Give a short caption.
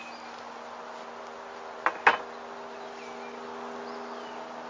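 Machete chopping through branches.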